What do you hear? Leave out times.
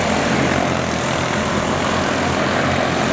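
Several quarter midget race cars' small single-cylinder Briggs & Stratton Animal engines buzzing around the oval, loud and continuous, the pitch rising and falling as the cars accelerate down the straights and pass by.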